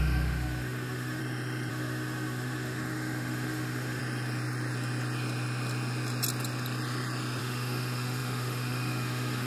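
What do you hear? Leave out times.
John Deere 450H crawler dozer's diesel engine running with a steady, even drone as it knocks down trees.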